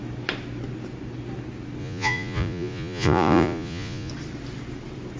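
Kitchen clinks and clatter: a spoon knocking against a ceramic sauce bowl and a sauce bottle being handled, with a click, two short ringing clinks and one louder clatter about three seconds in. A low steady hum runs underneath.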